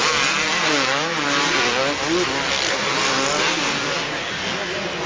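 Motocross race bikes racing on a supercross track, their engines revving up and down with the throttle.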